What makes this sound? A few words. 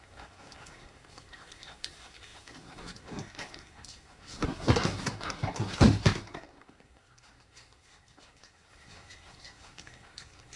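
rooster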